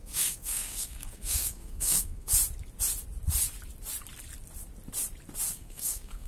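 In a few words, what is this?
broom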